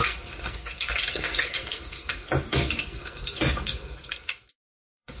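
Breaded chicken cutlets deep-frying in hot oil: a steady sizzle full of small pops and crackles, with a few louder clicks around the middle. The sound cuts out for about half a second near the end.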